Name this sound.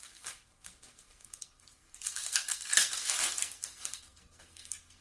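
card pack wrapper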